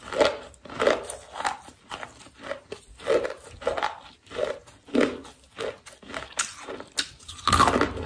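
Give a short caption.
Baked clay rolls being bitten and chewed.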